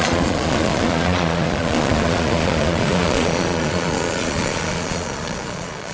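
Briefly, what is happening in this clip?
Freight train's autorack cars rolling past, a steady loud rumble of steel wheels on rail with a few clicks.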